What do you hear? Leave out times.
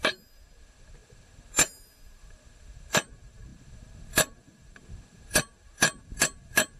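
Hammer tapping a steel chisel against an iron pharsa (axe) head, each blow a sharp metallic clink with a ringing note.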